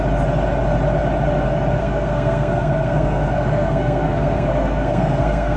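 Steady low background hum of room tone with a few faint steady tones and no distinct events.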